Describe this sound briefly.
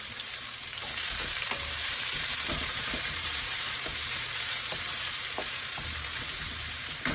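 Chopped onion and garlic sizzling in hot oil in a wok, with a steady hiss, stirred with a wooden spatula that scrapes and clicks against the pan a few times.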